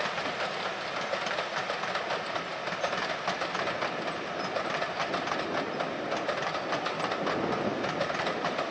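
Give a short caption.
Steam locomotive working a passenger train toward and past the listener.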